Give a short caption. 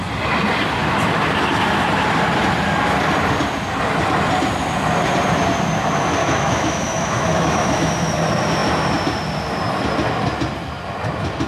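Tobu Tojo Line electric train passing over a level crossing: wheels clattering over the rails, with a thin high whine that slowly falls in pitch.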